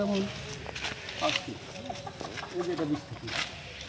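Men's voices talking in a brief exchange, with a few short crunches of feet on dry leaf litter.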